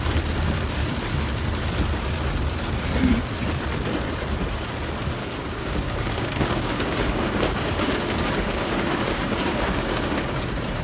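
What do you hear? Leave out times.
Torrential rain hammering on a car's roof and windshield, heard from inside the cabin, over a steady low rumble.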